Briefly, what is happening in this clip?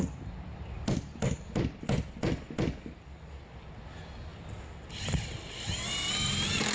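Hammer blows on wood and nails.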